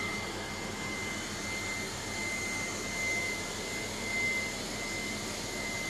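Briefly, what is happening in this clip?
Lefant robot vacuum cleaner running: a steady whir of its motor and brushes with a constant high whine.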